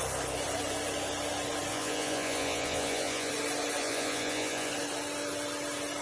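Electric appliance motor and rushing air running steadily with a constant hum, cutting off suddenly near the end.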